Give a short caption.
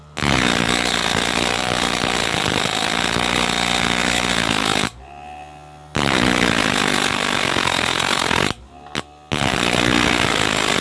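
Small hand-held rotary tool (mini drill) with a thin cutting disc running at high speed, a loud motor whine whose pitch shifts slightly.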